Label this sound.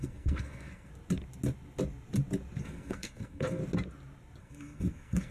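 slime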